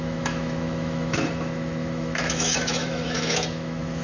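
Sharp metallic clinks and clatters of glassblowing tools and glass being handled: a single click, then a knock, then a quick run of rattling clinks. Under them runs the steady hum of the studio's furnace and blower equipment.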